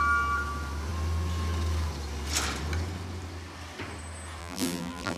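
Natural-gas Peterbilt 320 garbage truck's engine running with a steady low drone as it pulls up, with two short air hisses of the air brakes, about two and a half seconds in and again about four and a half seconds in.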